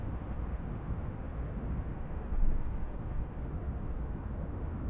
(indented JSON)
{
  "title": "Biblioteca di Fagnano Olona, Parco - Library small park, highway in the distance",
  "date": "2020-01-04 11:24:00",
  "description": "Recorded with a Zoom H6, XY capsule, 90°",
  "latitude": "45.67",
  "longitude": "8.87",
  "altitude": "258",
  "timezone": "Europe/Rome"
}